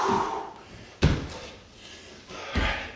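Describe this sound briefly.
A man breathing hard from the exertion of burpees.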